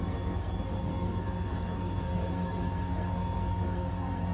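Fire engine's pump engine running steadily under load, a constant hum with a thin high whine, as it feeds a hose jet of water.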